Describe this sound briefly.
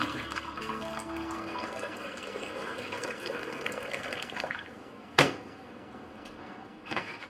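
Tea pouring in a thin stream into a ceramic cup, splashing as the cup fills.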